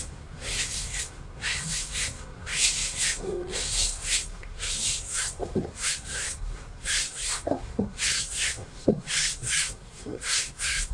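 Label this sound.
massage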